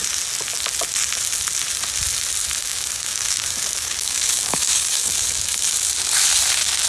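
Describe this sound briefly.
Food frying in hot fat.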